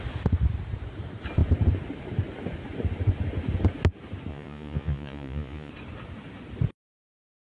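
Flash-flood torrent from a cloudburst rushing down a street, a loud steady rush with wind buffeting the phone microphone and a few sharp knocks; it cuts off suddenly about six and a half seconds in.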